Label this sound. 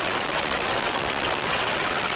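stream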